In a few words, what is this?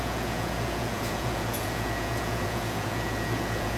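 machine hum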